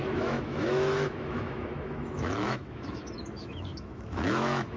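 Monster truck's supercharged V8 revving hard in three rising surges, about a second in, near the middle and near the end, over a steady loud rumble of engine and arena noise.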